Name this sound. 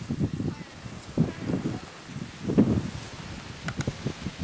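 footsteps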